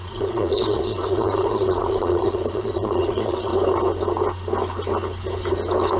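Outdoor osprey nest-camera microphone picking up an uneven, fluttering noise over a steady low electrical hum, with a few faint clicks and a louder swell near the end.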